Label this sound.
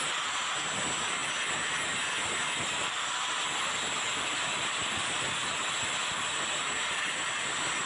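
angle grinder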